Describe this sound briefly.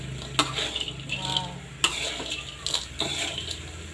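A spatula stirring and scraping tempe cubes through bubbling sugar caramel in a wok: repeated scrapes and knocks against the pan over the bubbling of the syrup.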